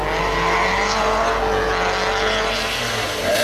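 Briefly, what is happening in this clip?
Rally car engines revving hard and accelerating, pitch rising and falling through the gears.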